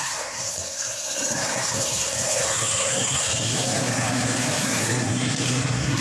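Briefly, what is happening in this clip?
A motor engine running.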